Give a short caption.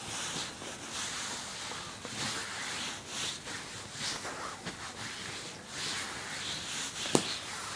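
Bedsheet rustling and swishing again and again as a cat paws and pounces at it.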